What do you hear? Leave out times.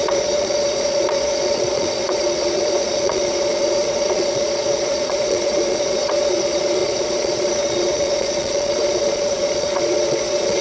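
A steady hum made of several fixed tones.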